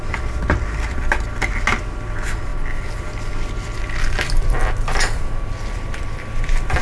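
Salted radish, carrot and cucumber strips wrapped in a cotton cloth, squeezed by hand: wet squishing as the brine is pressed out, with scattered small handling clicks and the busiest squeezing about four seconds in.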